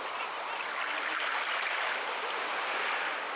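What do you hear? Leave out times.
Water lapping and washing, a steady hiss with two louder swells of splashing.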